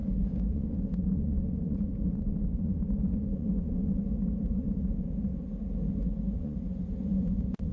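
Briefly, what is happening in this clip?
Steady wind and road rumble on a cyclist's camera microphone while riding at speed, unbroken, with a faint click now and then.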